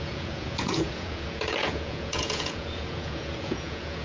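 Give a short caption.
Small metal parts of a vacuum brake booster clinking and clicking as they are handled and set down on a tiled floor: about eight scattered knocks, two of them with a short metallic ring. A low steady hum runs underneath.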